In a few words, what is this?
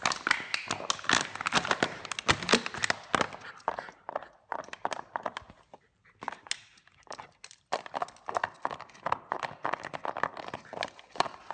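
plastic bottle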